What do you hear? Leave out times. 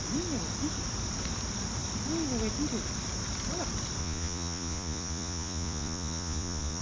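Steady high-pitched chorus of insects, with a low rumble underneath.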